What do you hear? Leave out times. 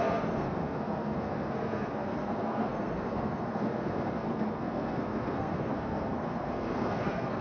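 Steady engine and tyre noise of a car driving along a road, heard from inside the cabin.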